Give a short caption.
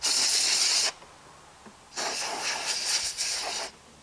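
Compressed air hissing from a handheld blow gun in four blasts.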